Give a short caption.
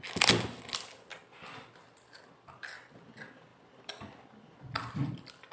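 Kit Kat chocolate-covered wafer being bitten and chewed: irregular small crunches and chewing sounds.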